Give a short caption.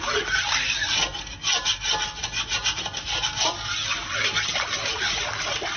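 A metal spoon scraping and stirring a thickening milk-and-grated-carrot mixture in a steel kadai, with rapid, uneven rasping strokes against the pan. A steady low rumble runs underneath.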